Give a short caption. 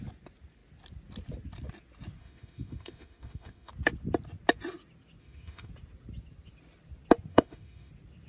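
Knife blade chopping fish on a round wooden chopping block: sharp, irregular knocks, some single and some in quick runs, with a few heavier thuds.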